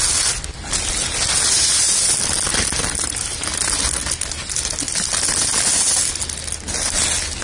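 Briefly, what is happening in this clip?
Woven plastic feed sack rustling and crinkling as it is handled and pulled open, with dry shelled corn kernels shifting as a handful is scooped out.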